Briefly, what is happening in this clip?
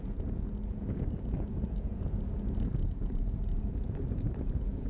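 Wind rushing over the microphone of a camera on a racing bicycle riding in a bunch, with continuous road and tyre rumble and a faint steady hum underneath.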